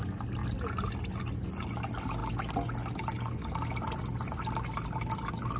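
VM&P naphtha pouring from a metal can into a plastic measuring cup of diesel fuel, a steady trickling splash of liquid into liquid, with a low steady hum underneath.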